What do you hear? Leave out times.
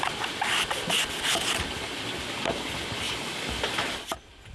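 Knife slicing through a firm peeled green fruit on a wooden cutting board: crisp cutting strokes.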